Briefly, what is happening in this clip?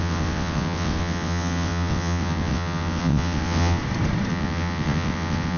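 A car driving slowly, heard from inside the cabin: a steady low rumble of engine and tyres.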